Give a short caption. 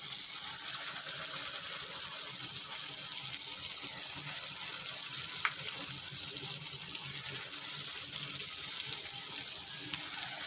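Rice-batter fritters (choul bara) deep-frying in hot oil.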